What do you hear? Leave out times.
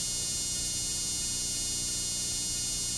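Blank videotape playing back: a steady hiss with a low hum beneath it, unchanging throughout.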